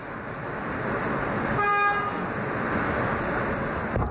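R160 subway train running through a tunnel with steady wheel and track noise; about two seconds in, the train's horn gives one short blast.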